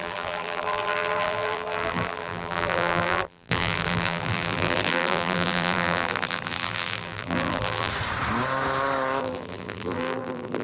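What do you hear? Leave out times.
Rally car engines revving hard and changing gear as cars pass on a gravel stage, the pitch climbing and dropping repeatedly.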